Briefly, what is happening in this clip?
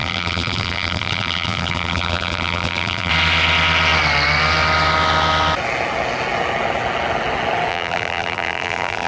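Paramotor engines and propellers running for take-off.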